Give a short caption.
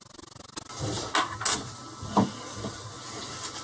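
Small metal padlock parts, the Squire SS50C's core and brass pieces, handled and worked by hand.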